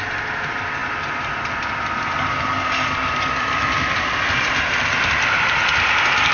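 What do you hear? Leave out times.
Model trains running on a layout: a steady rolling noise with scattered clicks.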